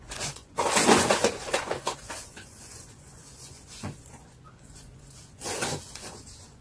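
Rustling and crinkling of grocery packaging being handled, in a few bursts, the longest about a second in and another near six seconds, with a light knock about four seconds in.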